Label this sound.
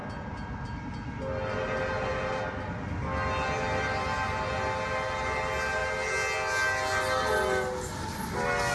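train horn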